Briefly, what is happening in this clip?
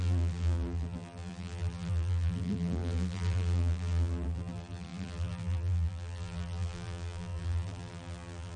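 2008 Mitsubishi Lancer's four-cylinder engine revved through a custom aftermarket exhaust while stationary.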